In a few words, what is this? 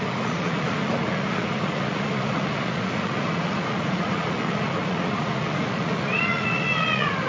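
cat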